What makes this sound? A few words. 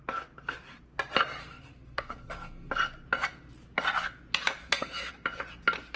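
spoon scraping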